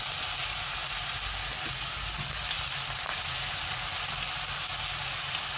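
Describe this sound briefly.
Chicken kofta patties sizzling and crackling as they shallow-fry in a little hot oil in a wok.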